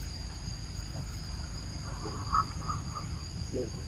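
Steady high-pitched chorus of insects, with a low rumble underneath and a few faint short chirps about halfway through.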